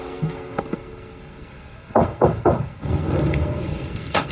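Knocking on a glass-paned wooden door: three quick raps about two seconds in, then more knocking near the end.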